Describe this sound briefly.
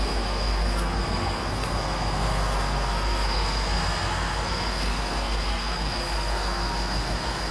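Metro-North F40PH diesel locomotive running with a steady low rumble as it leads a passenger train slowly toward the station.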